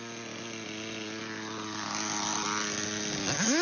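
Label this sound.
chainsaw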